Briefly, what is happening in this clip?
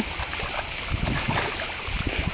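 Sea water splashing and lapping in the shallows at a rocky shoreline as a dog swims in, with scattered small splashes over a steady wash.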